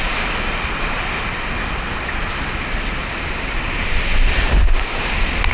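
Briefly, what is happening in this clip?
Whitewater rapids rushing close around a kayak, with low buffeting thumps on the microphone.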